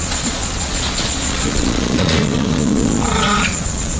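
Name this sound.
cat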